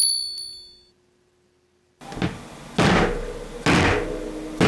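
A square metal cake pan holding a freshly baked chocolate sponge is knocked down onto a wooden board three times, about a second apart, each a hard thunk with a short ring from the pan; this tapping lets the steam out of the hot cake so it doesn't shrink. A brief high chime sounds at the very start.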